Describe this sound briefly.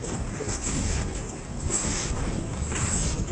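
Wind buffeting the microphone over sea water splashing and sloshing as a kayak is paddled through choppy water, with repeated splashes of the paddle blades.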